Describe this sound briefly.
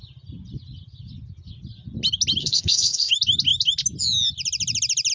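European goldfinch singing: bursts of fast, liquid twittering trills and buzzy notes.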